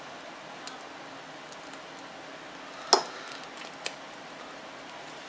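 A few sharp plastic clicks from nylon wire ties being worked through and around mated Anderson Powerpole connectors to lock them together. The loudest click comes about three seconds in, a smaller one about a second later, and a faint one about half a second in.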